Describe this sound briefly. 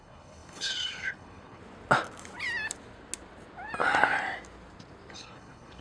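A young kitten mewing over and over in short, high, wavering cries, with a few sharp clicks among them.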